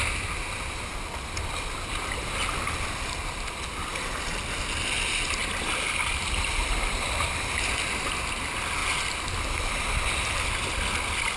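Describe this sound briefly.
Sea water churning and foaming around a kayak in rough white water, a steady rushing that swells and eases, under a low rumble of wind on the microphone.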